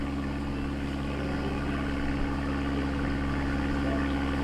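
Steady engine hum from a passing tall ship on the river. The pitch holds several even, low tones that do not change.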